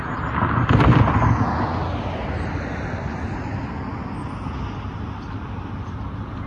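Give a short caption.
Road traffic: cars passing one at a time over a steady background of distant traffic.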